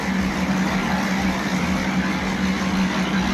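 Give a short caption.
A machine engine running steadily, a constant hum over an even noise.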